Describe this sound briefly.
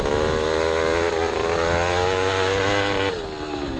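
Vintage motocross bike's engine heard close up from the bike itself while racing on a dirt track: the engine note climbs and falls over and over as the rider accelerates and shifts.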